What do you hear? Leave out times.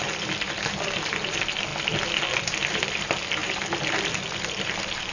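Chicken wings sizzling as they pan-fry in a non-stick frying pan while being turned over.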